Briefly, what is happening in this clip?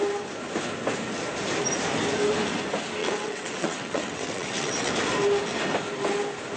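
Long freight train of EWS bogie hopper wagons rolling past at speed: a continuous rumble with the clickety-clack of the wheelsets over rail joints, and a low humming tone that comes and goes.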